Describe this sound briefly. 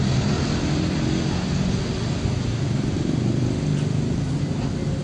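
Small motor scooter engine running steadily under way at low speed, with wind and road noise.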